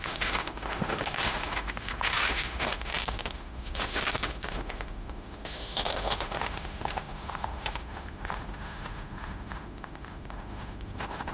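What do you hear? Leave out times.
Paper pages of an exercise book being leafed through and handled: rustling and crinkling in irregular bursts.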